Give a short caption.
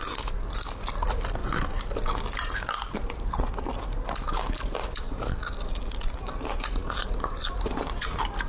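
Close-miked biting and chewing as someone gnaws meat and marrow off pieces of beef marrow bone, with many short, irregular clicks and crunches.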